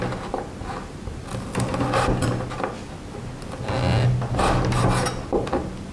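Chinese cleaver slicing red dates (jujubes) on a wooden cutting board: short knocks of the blade striking the board, in small clusters of two or three.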